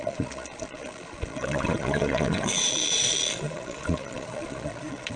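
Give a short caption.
Scuba diver breathing through a regulator underwater: short hissing inhales through the demand valve with a thin whistle, and low bubbling bursts of exhaled air.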